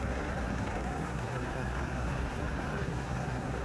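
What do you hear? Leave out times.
Helicopter turbine and main rotor running steadily, heard from inside the cabin of the aircraft above.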